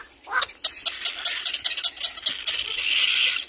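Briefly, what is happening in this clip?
Little black cormorant chicks begging at the nest.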